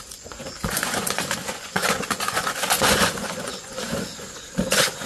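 Large banana leaves rustling and crackling as they are lifted and pulled aside by hand, in several irregular rounds, loudest about three seconds in.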